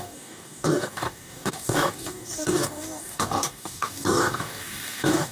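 A long wooden stick stirring a thick mash in a metal cooking pot: knocks and scrapes against the pot about once a second, each with a wet slap from the thick food. A short high cry comes near the end.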